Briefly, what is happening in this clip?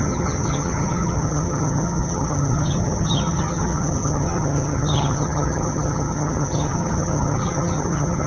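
A steady, high-pitched drone of insects over a low, even rumble of light traffic, with scattered short bird chirps.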